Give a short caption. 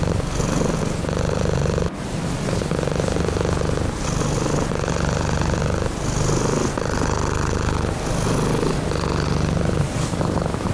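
Domestic cat purring steadily.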